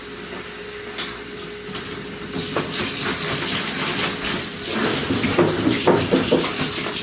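Utility-sink faucet running water into a plastic milk jug as it is rinsed out. The water comes on strongly about two and a half seconds in, and midway through there is a cluster of hollow knocks and clatter as the jug is handled in the sink. A faint steady hum runs underneath.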